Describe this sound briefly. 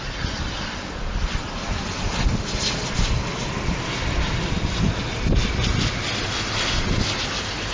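Jet aircraft engines on landing approach, a steady whine and rush.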